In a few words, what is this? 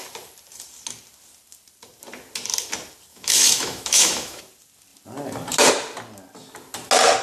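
ratchet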